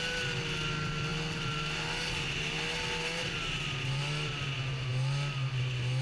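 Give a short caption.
Snowmobile engine running under way, its pitch stepping up and down with the throttle.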